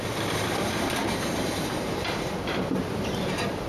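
Handling noise from a gooseneck reading lamp being adjusted by hand: a handful of faint, irregular clicks and rustles.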